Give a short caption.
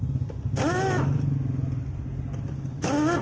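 Pneumatic impact wrench run in six short trigger bursts on a scooter's rear wheel nut, each burst a hiss of air with a motor whine that rises and falls. A steady low hum runs underneath.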